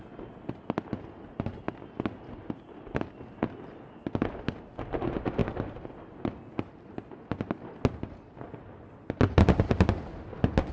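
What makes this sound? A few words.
fireworks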